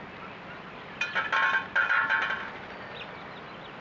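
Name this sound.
blue jay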